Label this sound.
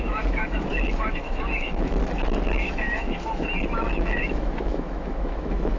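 vehicle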